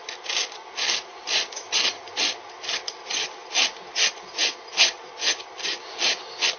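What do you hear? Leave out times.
Hand sanding of a 3D-printed metal case with a sanding sponge and sandpaper.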